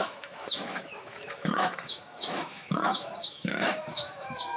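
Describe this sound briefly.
Farmyard animal sounds.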